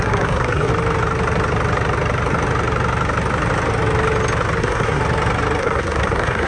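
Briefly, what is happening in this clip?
Old farm tractor engines running.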